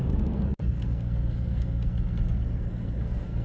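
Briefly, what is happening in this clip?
Car engine and road noise droning steadily inside the cabin while driving.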